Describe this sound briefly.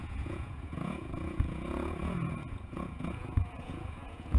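Dirt bike engine being ridden hard over a rough trail, its revs rising and falling, with sharp knocks and rattles from bumps.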